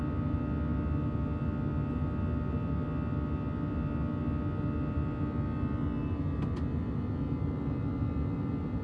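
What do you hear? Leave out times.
Airbus A321's CFM56 turbofan engines at climb thrust, heard inside the cabin over the wing.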